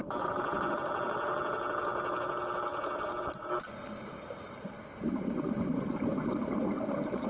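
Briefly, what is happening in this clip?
A scuba diver's exhaled regulator bubbles, heard underwater.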